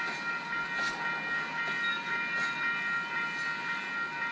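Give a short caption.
Freight train hopper cars rolling slowly past, their steel wheels giving a steady, high-pitched squeal of several held tones, with scattered clicks of wheels over the rail joints.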